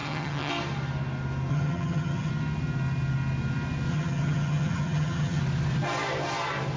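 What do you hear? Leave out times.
Union Pacific diesel freight locomotive approaching and passing at a grade crossing, its horn sounding and its engine running.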